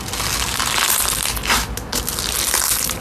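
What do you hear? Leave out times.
Bubbly clear slime crackling and popping as fingers press and squeeze it.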